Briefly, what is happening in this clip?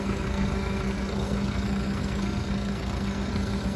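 Truck engine idling steadily.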